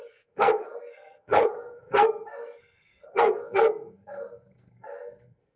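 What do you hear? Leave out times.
A dog barking loudly and repeatedly in short clusters of two to four barks with brief pauses between them.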